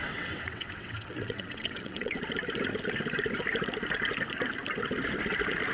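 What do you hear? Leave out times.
Underwater sound of scuba diving: a steady watery hiss.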